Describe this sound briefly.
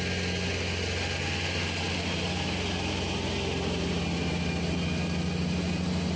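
Kubota L5018 tractor's diesel engine running steadily under load while it pulls a rotary tiller through a rice paddy.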